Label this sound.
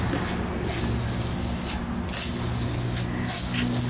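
spray paint can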